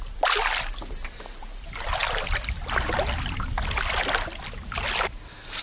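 Water splashing and sloshing close beside a boat, with a sharp splash about half a second in and a longer spell of sloshing in the middle.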